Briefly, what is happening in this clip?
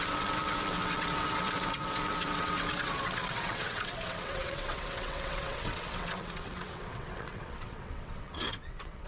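New Holland tractor's diesel engine running under load, heard from inside the cab while it pulls a disc harrow through the field, with a drivetrain whine that wavers slightly in pitch.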